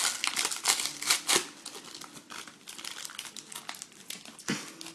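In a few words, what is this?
foil wrapper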